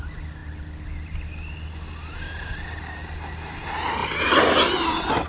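Traxxas E-Revo brushless RC truck on a 6S LiPo, its electric motor and drivetrain whining in rising and falling pitch as it speeds over dirt. The whine swells to its loudest as the truck passes close about four and a half seconds in, then falls away.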